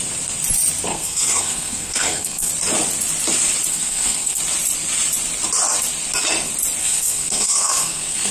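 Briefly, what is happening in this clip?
Chopped bottle gourd and chana dal frying in a metal kadhai, a steady sizzle, while a metal slotted spoon scrapes and clinks against the pan in irregular strokes.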